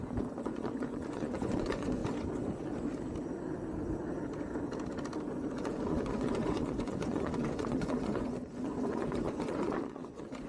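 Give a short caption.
Radon DEFT 10 e-mountain bike riding down a dirt trail.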